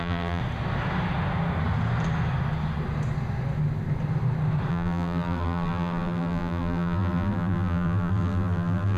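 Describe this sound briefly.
A steady low mechanical rumble whose pitch drifts slowly up and down.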